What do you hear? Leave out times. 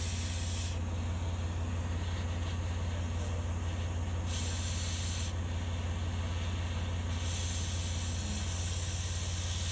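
Oxy-fuel cutting torch hissing as it cuts old weld off a motor grader's blade keeper. The loud cutting hiss comes and goes in spells.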